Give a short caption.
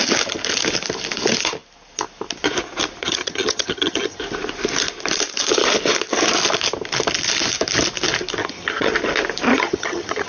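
Cardboard box and plastic packaging being handled and opened.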